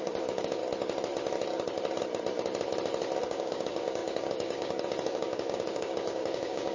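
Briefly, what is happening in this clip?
McCulloch CP125 single-cylinder two-stroke chainsaw engine idling steadily on its own, with no bar or chain fitted. It holds speed now that its clogged carburettor idle circuit has been cleaned.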